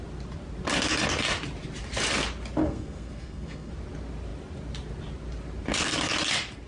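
Oracle cards being shuffled by hand: short bursts of rapid card flicking in two pairs, the first about half a second in and the second about five and a half seconds in, with quiet pauses between.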